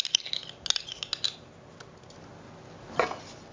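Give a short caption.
Kitchen prep handling sounds: irregular knocks, clicks and scrapes of hands, utensils and ingredients against a wooden table and a glass baking dish, as salt is sprinkled and lemons are handled and squeezed over cubed raw potatoes.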